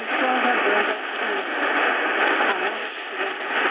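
Prunus J-150 BTS portable radio's speaker playing a shortwave broadcast: a voice coming through steady static and hiss, with a thin, narrow sound.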